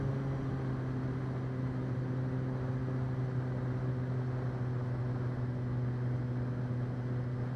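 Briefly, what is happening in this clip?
Electric motor and propeller of an E-flite Clipped Wing Cub RC plane running steadily in flight, heard from on board as a steady drone over wind noise.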